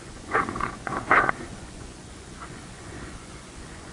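Skis scraping over icy hardpack: three or four short, hissing scrapes in the first second and a half, the last the loudest, on skis with blunt edges on ice.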